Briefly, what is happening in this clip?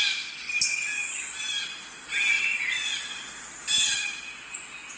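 Several birds chirping and calling over one another, a dense run of short, high-pitched calls and trills.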